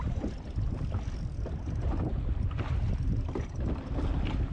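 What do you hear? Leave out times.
Wind buffeting the microphone on a fishing boat out on open water, with a dense low rumble and irregular knocks against the boat throughout.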